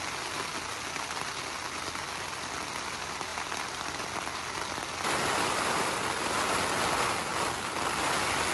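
Rain falling on the fly of a Zerogram Thru-Hiker tent, heard from inside as a steady patter. About five seconds in it changes to a louder, heavier downpour: the rainstorm.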